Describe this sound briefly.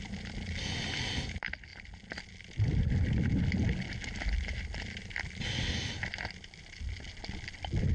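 A scuba diver's regulator breathing underwater.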